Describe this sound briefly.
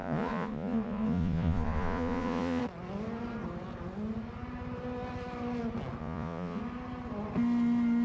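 Race car engine held high in the revs.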